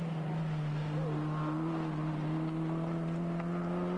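Rally car engine held at high revs, a steady drone whose pitch creeps slowly upward.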